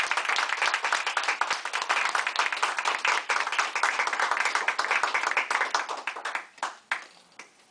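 A small group of people clapping, dense and steady, then thinning out to a few last claps about six and a half seconds in.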